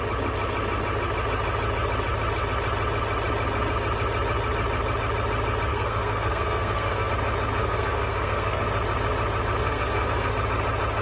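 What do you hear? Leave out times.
Ford 7.3-litre Power Stroke V8 turbo-diesel idling steadily after a remote cold start at 9 °F, on 5W-40 oil.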